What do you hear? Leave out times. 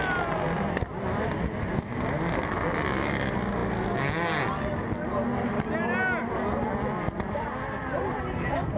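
Rallycross race cars passing at speed, engines revving up and falling away again and again through gear changes and corners, several cars at once over a steady roar of engine noise.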